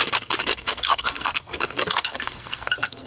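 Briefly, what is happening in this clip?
Close-up eating sounds: chopsticks clicking and scraping against a plate and ceramic dishes.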